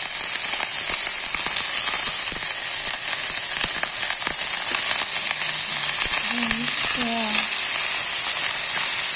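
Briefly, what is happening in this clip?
Chopped winged beans, potato and carrot sizzling steadily as they sauté in a stainless steel pot, with a few light clicks of the spatula as they are stirred.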